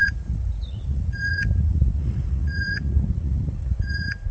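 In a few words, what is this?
beeper collar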